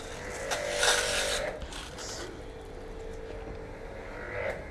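Electric pressure washer running with a steady hum, with a burst of spray hiss lasting about a second when the gun's trigger is released; the hum falls away near the end.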